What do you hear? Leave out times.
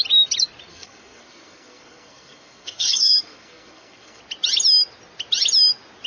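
European goldfinch singing: phrases of quick, high twittering notes and trills broken by short pauses.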